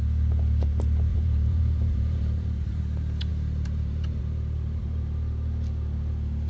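Steady low motor hum with a few faint clicks, fading out near the end.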